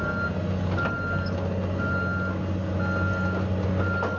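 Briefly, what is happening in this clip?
Caterpillar 3066 six-cylinder diesel engine of a Caterpillar 320L excavator running steadily while a travel alarm beeps at an even pace as the machine moves.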